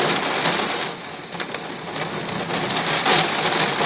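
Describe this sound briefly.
Strong gusting wind with heavy rain: a steady rushing hiss that swells and eases.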